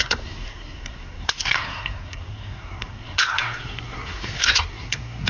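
Air rifle shot about three and a half seconds in, a sharp crack with a brief ring after it, among several lighter clicks and knocks.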